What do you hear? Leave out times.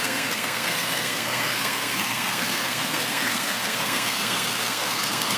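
Bachmann Gordon HO-scale electric model train, the locomotive pulling one coach along the track: steady motor and wheel running noise.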